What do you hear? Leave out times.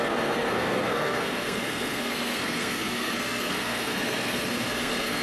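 Revair reverse hair dryer running steadily on its cool setting: an even rush of air from its suction motor as the wand draws a section of hair in to dry it.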